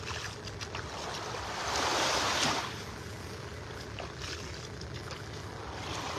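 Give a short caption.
Small Gulf waves lapping and washing up onto the sand.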